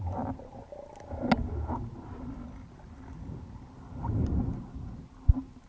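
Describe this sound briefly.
Muffled underwater sound from a camera on a speargun: scattered sharp clicks and knocks from the spearfishing gear against a low rumble of water.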